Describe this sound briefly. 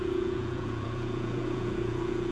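Electric rotary floor machine running steadily, its pad scrubbing carpet for low-moisture carpet cleaning.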